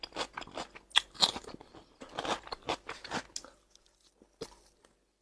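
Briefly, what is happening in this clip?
Mouth sounds of eating fresh cucumber with smoked fish.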